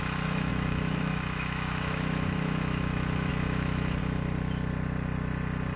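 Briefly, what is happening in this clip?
Honda-powered portable generator's small engine running on a freshly cleaned carburettor with the choke off.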